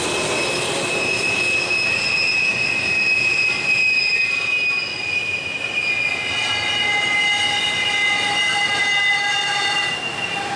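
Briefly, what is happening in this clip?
Long double-stack intermodal freight train passing close by: a steady rumble and rattle of wheels and well cars on the rails.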